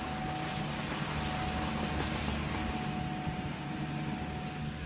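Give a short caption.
Skis scraping over snow with wind noise on the microphone.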